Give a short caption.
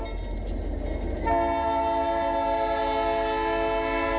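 Diesel freight locomotive's chord horn sounding the grade-crossing signal, two long blasts, a short one and a final long one, over the steady low rumble of the engine as the train approaches. After the last blast the locomotive and loaded freight cars roll past with a broad, steady rolling noise.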